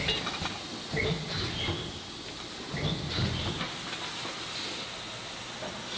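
Forge shop floor noise: a steady hiss and machinery rumble, with scattered metallic clinks and low knocks.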